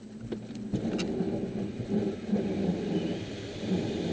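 Cockpit noise of a glider being snatched into a winch launch: an uneven rumble and rattle of the airframe and rushing air, building quickly in the first second as it accelerates down the runway and lifts into the climb. A few sharp clicks near the start.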